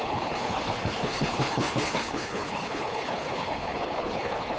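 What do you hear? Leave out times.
Container freight train's flat wagons rolling past, wheels clattering rhythmically over rail joints with a steady rumble.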